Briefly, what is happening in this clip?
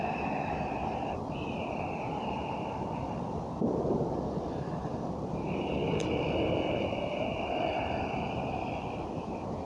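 A woman breathing out slowly and forcefully through pursed lips, four long hissing exhales in a row.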